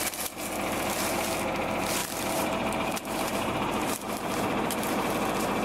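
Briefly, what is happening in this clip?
Tractor engine running steadily, with dry crunching, crackling and knocks over it. The crackling comes from footsteps in dry corn stubble and from handling the grain drill.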